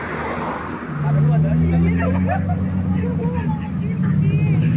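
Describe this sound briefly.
A vehicle engine idling close by.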